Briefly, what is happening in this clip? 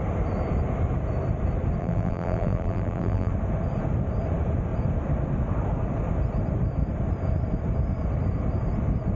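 Steady riding noise of a Honda NC750X motorcycle cruising at an even pace: wind rushing over the microphone mixed with engine and tyre noise, with no changes in speed or gear.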